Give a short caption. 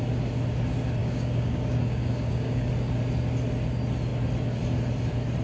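Miller E2 electric furnace running in cooling mode, its blower moving air: a steady low hum over an even rush of air, unchanging throughout.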